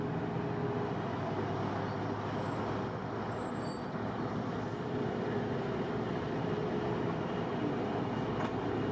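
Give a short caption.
Heavy diesel snow-clearing machinery, loaders fitted with snowblowers, running steadily: a constant engine drone under a broad, even rush of noise.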